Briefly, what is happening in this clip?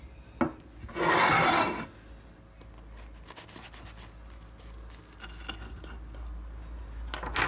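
Small kitchen knife sawing through the baked crust of a stuffed bun on a plate.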